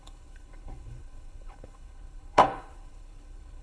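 A person drinking from a small glass, with faint clicks of sipping and swallowing, then one short, loud exclamation about two and a half seconds in.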